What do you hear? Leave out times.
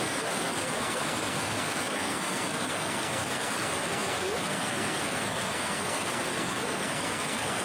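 Shallow river rushing steadily over rocks and stones.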